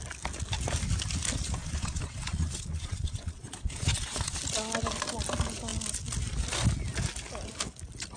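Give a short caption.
Freshly lit wood fire of dry twigs and split kindling crackling as it catches.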